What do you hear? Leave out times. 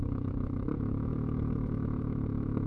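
2002 BMW F 650 GS single-cylinder engine running through a Scorpion slip-on exhaust while riding at road speed. Its pitch climbs slowly under throttle in several long stretches, dropping back sharply between them.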